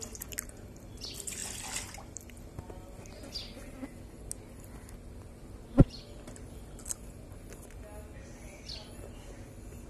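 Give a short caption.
Stainless steel cups, tumblers and bowls clinking and knocking against each other as they are washed by hand.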